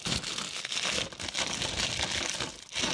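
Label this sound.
plastic wrap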